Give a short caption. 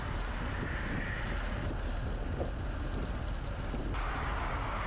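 Wind buffeting the microphone of a camera carried on a moving ride, a loud steady rumble and hiss mixed with road and traffic noise.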